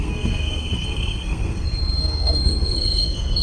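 Passenger train coaches rolling slowly into a station under braking: a high-pitched squeal from the wheels and brakes, stepping up to a higher pitch about one and a half seconds in, over a low rumble.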